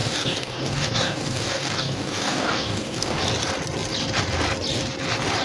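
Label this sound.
crushed stone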